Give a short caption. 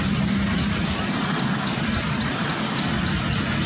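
Steady low rumble with a hum, typical of motor traffic running nearby.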